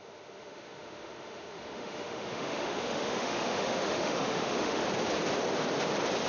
Wyspa Sobieszewska, Gdańsk, Poland - Morze dzień
Morze dzień rec. Rafał Kołacki
8 June 2015, ~13:00